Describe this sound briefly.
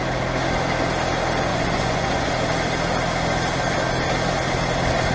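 JCB Fastrac 3230's Cummins diesel engine running steadily at a constant pitch, with the hum of a working combine harvester mixed in.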